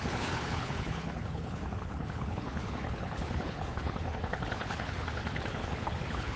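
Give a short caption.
Waves washing onto a sandy beach with wind on the microphone, a steady low rumble throughout.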